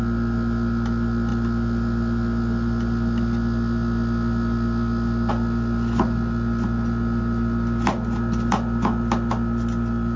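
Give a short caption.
Steady electrical hum of the rolled-ice-cream machine's refrigerated cold plate.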